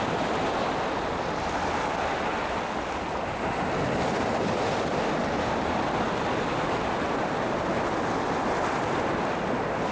Frontignan, France - The beach of Frontignan
Sounds of the waves on the Frontignan beach. Recording made walking through the beach during 500 meters.
4 May 2016